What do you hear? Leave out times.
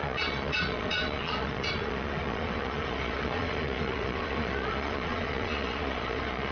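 Hyundai wheeled excavator's diesel engine running steadily.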